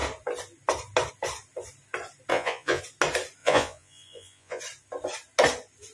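A white spatula scraping and knocking against a non-stick pan in quick, regular strokes, about three or four a second, while butter and flour are stirred continuously into a roux.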